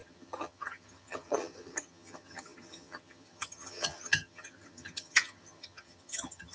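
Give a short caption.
Close-miked chewing of vegetable gyoza dumplings and noodles: soft, wet mouth sounds broken by many small clicks.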